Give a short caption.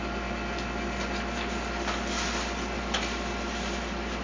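Steady hum and hiss of an old home-video tape recording.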